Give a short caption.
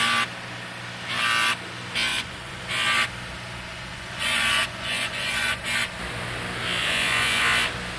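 Bench buffer motor running with a steady hum while the knife is pressed into its spinning cotton buffing wheel, giving a rushing friction noise that comes and goes as the piece is pressed and lifted.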